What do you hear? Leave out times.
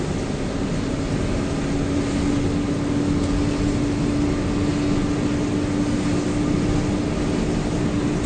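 Mitsubishi Fuso truck driving on a wet road, heard from inside the cab: a steady engine drone and road rumble.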